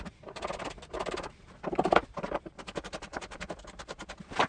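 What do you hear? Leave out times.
Hand screwdriver driving screws to fit drawer runners inside a plywood cabinet: irregular scratching, small clicks and light knocks, with a few brief pauses.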